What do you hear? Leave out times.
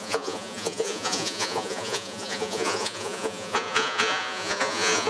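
A spoon clinking, knocking and scraping against metal pans at irregular moments while pasta shells are stirred and coated in tomato sauce.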